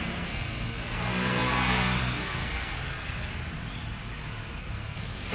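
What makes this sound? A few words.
vehicle engine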